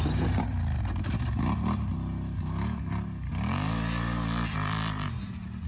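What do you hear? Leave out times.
Dirt bike engine revving up and down repeatedly while riding off across a field.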